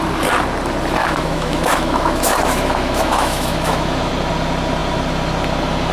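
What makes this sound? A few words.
car engine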